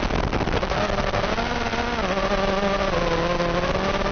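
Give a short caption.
Realacc X210 quadcopter's brushless motors and propellers whining, the pitch rising and falling with the throttle.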